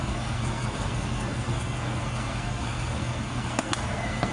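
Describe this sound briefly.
Steady machine hum with a low drone and a faint thin high whine, unchanging throughout, with a couple of light clicks.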